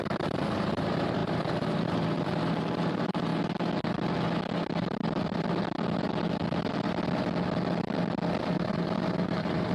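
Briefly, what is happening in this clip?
Cessna Skymaster's exposed, air-cooled front piston engine running with the propeller turning while taxiing.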